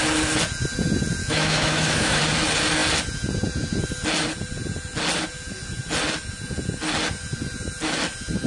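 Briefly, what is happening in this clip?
Desktop CNC engraver's DC spindle motor running with a steady hum while the bit cuts into acrylic.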